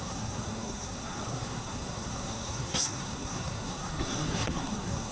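Crickets trilling, a single steady high tone, with two sharp clicks about three seconds and four and a half seconds in.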